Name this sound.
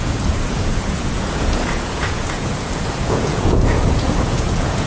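rain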